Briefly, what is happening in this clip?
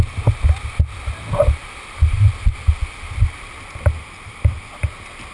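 Rushing river water hisses steadily in the background. Over it come bouts of heavy low thumps and scattered sharp knocks and rustles: the helmet camera and paddling gear being handled as the kayaker settles into a plastic whitewater kayak on a gravel bank.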